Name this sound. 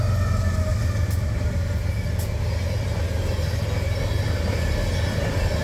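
freight train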